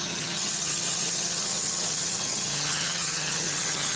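A 150cc loader rickshaw's single-cylinder engine running steadily at idle, now that its wiring fault and starting problem have been fixed.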